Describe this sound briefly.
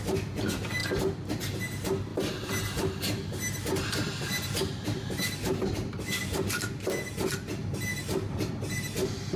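An automatic commutator armature welding machine running.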